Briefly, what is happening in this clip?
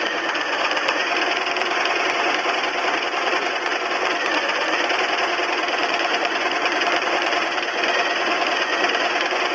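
Domestic sewing machine stitching fast in straight stitch with a darning foot, its motor and needle mechanism running steadily. A sharp click comes just before it starts.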